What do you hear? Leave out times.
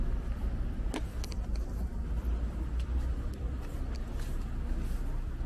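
City street ambience: a steady low rumble of road traffic.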